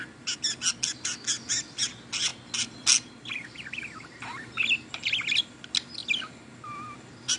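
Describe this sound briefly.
Female budgerigar chattering.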